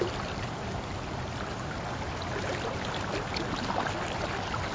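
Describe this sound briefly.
Small waterfall splashing steadily into a rocky pool, an even rush of falling water with a few brief louder splashes.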